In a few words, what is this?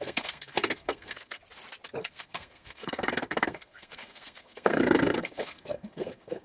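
tile work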